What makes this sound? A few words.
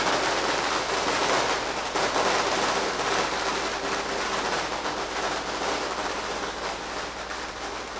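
firecrackers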